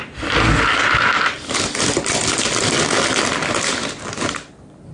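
Plastic bag of dry penne rigate crinkling and rustling as it is handled, stopping near the end.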